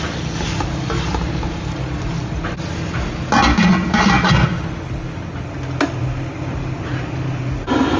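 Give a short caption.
Onions and tomatoes sizzling as they fry in a large metal pot, stirred with a wooden spatula.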